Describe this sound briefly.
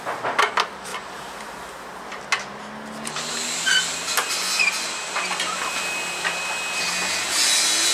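Clicks and knocks as the sliding mitre saw is handled.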